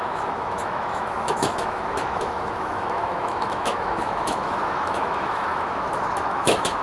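Steady rush of highway traffic, with a few light clicks from hardware being handled.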